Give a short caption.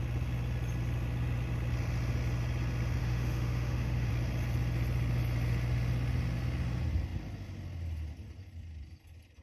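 Fiat 640 tractor's diesel engine working under load pulling a rotavator through the soil, growing louder as it comes closer.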